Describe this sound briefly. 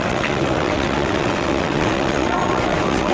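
Steady low rumble of background noise with indistinct voices mixed in.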